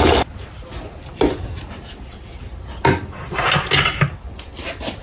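Baked beans sliding from a can into a hot pot with a steady sizzling hiss that cuts off suddenly about half a second in, followed by a few faint, sharp wooden knocks.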